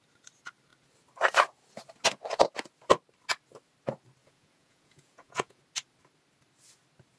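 Short plastic knocks and clicks from handling a power strip and a phone charger: the strip is set down on a rubber work mat and the charger is pushed into one of its sockets. The knocks come in a quick cluster in the first half, then a few single ones spaced out.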